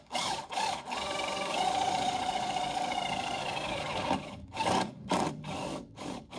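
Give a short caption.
Cordless drill boring through a wooden beam with a wood bit.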